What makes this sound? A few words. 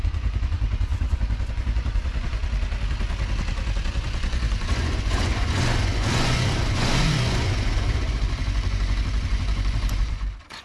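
motorcycle engine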